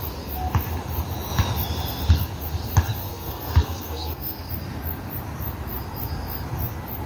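Outdoor ambience on a handheld camera's microphone: a steady low rumble with a few short knocks, and a faint, high, evenly repeating chirp about three times a second.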